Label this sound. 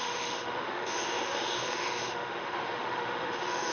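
file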